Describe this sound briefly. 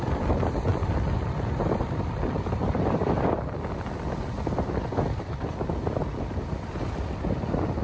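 Wind buffeting the microphone: a loud, steady rushing that is strongest in the low range.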